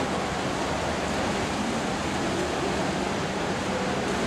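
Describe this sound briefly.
Steady, loud splashing din of several swimmers racing front crawl in an indoor pool.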